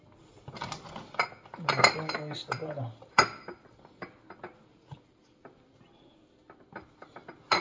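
Kitchen dishes and utensils clinking and knocking as a ceramic casserole dish is handled on a stone countertop, with scattered clicks and sharp knocks about three and seven and a half seconds in.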